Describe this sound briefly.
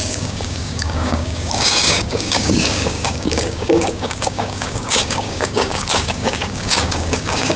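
A person eating with his hands: chewing rice and chicken korma and crunching a raw onion slice, with irregular sharp clicks and smacks.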